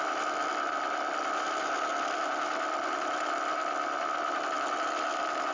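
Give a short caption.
Four OS 65AX two-stroke glow engines on a large radio-controlled model cargo plane, running together at a steady low throttle.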